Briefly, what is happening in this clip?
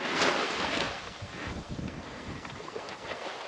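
Sea water rushing and splashing along the hull of a small sailboat under sail.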